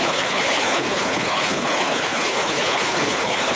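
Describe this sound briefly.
A tall waterfall thundering close by, with the cascading stream below it, in a steady dense rush of water. Strong gusting wind and spray buffet the microphone throughout.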